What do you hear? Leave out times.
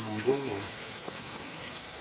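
Steady high-pitched drone of insects in grassland.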